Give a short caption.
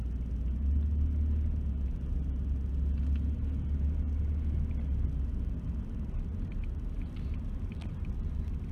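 Low, steady rumble of a car driving, heard from inside the cabin.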